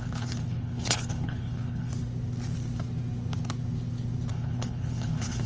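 Baseball trading cards being handled and flipped through, a few faint soft clicks and rustles of card stock, over a steady low electrical hum.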